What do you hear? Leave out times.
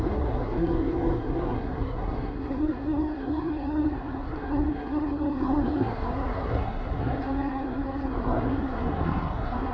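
Electric mountain bike riding on asphalt: the motor whines steadily.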